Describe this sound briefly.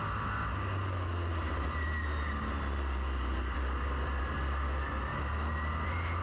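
Vintage modified race car's V8 engine at racing speed, heard from on board.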